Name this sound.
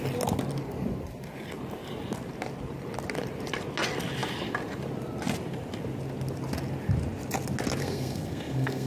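hockey stick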